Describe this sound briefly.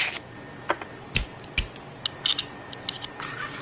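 Cardboard and molded pulp packaging opened and handled by hand.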